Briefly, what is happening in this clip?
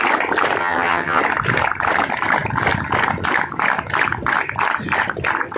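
A crowd clapping steadily together in a quick, even beat.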